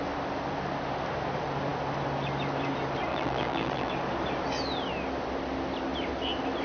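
Birds chirping in short runs of high calls, with one falling whistled note about four and a half seconds in, over a steady rushing background noise.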